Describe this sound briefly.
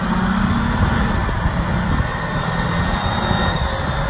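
Volvo A40E articulated dump truck's six-cylinder diesel engine running.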